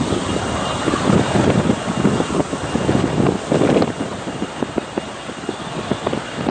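Military helicopter hovering low, its rotor chopping in a steady pulsing beat over the turbine noise, with wind buffeting the microphone.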